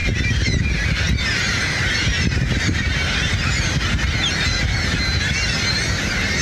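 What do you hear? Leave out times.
Many gulls calling at once, a constant overlapping chatter of short high squealing calls over the steady low roar of the waterfall.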